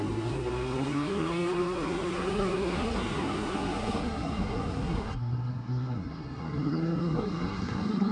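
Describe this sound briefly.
Yamaha VK 540 snowmobile's two-stroke engine revving up and holding speed under way.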